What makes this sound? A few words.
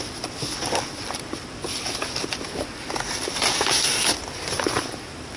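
paper pages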